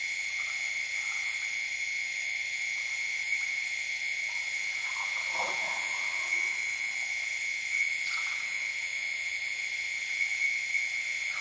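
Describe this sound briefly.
Steady, high-pitched night chorus of calling frogs and insects around a waterhole.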